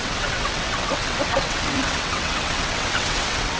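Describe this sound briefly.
Chickens clucking softly, a few short scattered calls at a time over a steady background hiss.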